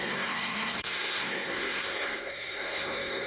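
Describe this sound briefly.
A few knocks and clanks.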